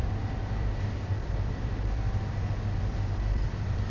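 Steady low rumble of supermarket background noise, with a faint steady hum above it.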